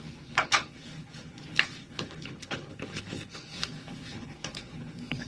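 Screwdriver working the screws of the raw-water pump cover on a Yanmar 4JH45 marine diesel: irregular metallic clicks and scrapes of tool on screw and cover, over a faint low hum.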